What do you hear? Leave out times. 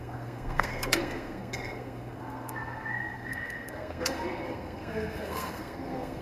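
Classroom background of children's voices, with a few sharp clicks and clinks.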